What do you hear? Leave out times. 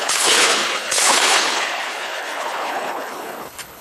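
Shotgun volleys from several hunters at wood ducks: two rapid strings of about five or six shots each, the reports ringing out in a long fading echo after each string.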